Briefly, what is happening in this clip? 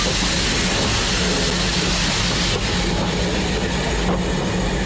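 LMS Black 5 4-6-0 steam locomotive close by: a steady loud rumble and hiss.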